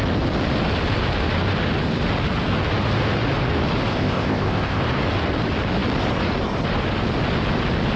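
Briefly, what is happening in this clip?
Steady wind rush buffeting the microphone of a skier's camera at speed, mixed with skis running over hard-packed snow.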